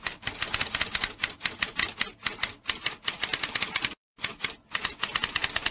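Typewriter typing: a quick, uneven run of key clacks, with a brief pause a little past four seconds in.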